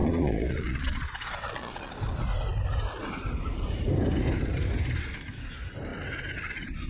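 Wind rushing over the microphone of a camera on a mountain bike riding fast down a packed-dirt trail, with the knobby tyres rolling on the dirt. It comes in low rushing surges a second or so long, easing between them.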